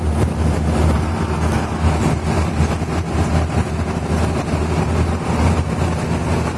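Bus engine running steadily with road noise, heard from inside the driver's cab while the bus is under way; a low, even hum.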